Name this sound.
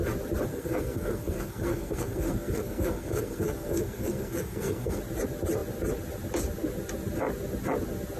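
drawing tool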